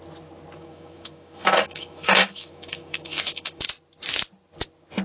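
Glock 17 Gen5 pistol being reassembled: a series of short, sharp clicks and clacks of steel and polymer parts as the slide is fitted back onto the frame, the loudest clack about two seconds in.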